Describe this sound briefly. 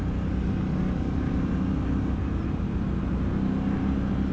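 ATV engine running steadily under way, its pitch drifting slightly up and down with the throttle.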